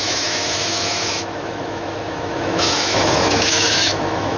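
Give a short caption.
Disc sander running with a wooden panel pressed against the spinning sanding disc again and again.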